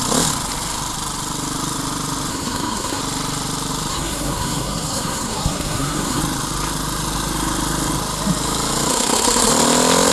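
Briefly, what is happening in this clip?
Enduro dirt bike engine running close by, mostly at a steady low speed with some short knocks.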